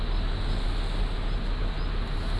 清水溼地, Nangan Township - Standing on the bridge
Standing on the bridge, Sound tide